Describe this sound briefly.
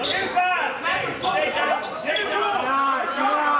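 A basketball being dribbled and bouncing on a hardwood gym floor, many single thuds through the whole stretch, in a reverberant hall with voices calling out over it.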